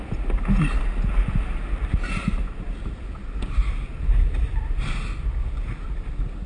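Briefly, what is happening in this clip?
Steady low rumble on a body-worn action camera's microphone.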